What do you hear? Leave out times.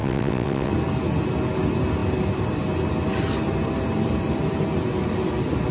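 CNC oscillating knife cutting machine running while its knife cuts sponge foam.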